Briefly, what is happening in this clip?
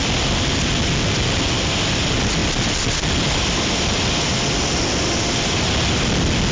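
Loud, steady hiss of noise spread evenly across all pitches.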